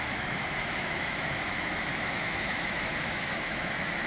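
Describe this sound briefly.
Steady, even rushing of a distant waterfall far below.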